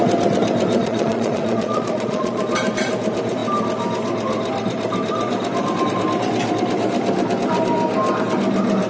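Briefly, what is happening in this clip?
Usha 450E computerized embroidery machine stitching a satin-stitch paisley design, with a fast, steady needle chatter and motor hum.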